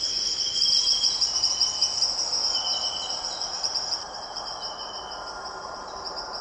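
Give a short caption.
A night chorus of insects: a steady, fast, high cricket-like trill.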